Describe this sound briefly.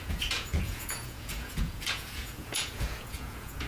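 A German shepherd and a cat play-fighting on a hardwood floor and rug: irregular short scuffs and scrapes of paws and bodies.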